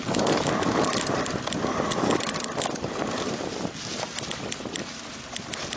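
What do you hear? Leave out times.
Bicycle rolling fast over a leaf-strewn forest dirt track: the tyres crunch and rustle over the ground, with many quick rattles and clicks from the bike and wind noise on the microphone.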